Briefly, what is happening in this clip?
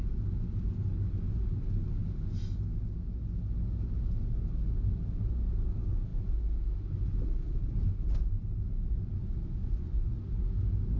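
Car driving, heard from inside the vehicle: a steady low rumble of road and engine noise.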